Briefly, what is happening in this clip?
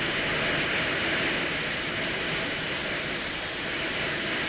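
Small model turbojet engine on an RC truck running with a steady jet roar and a thin high whine.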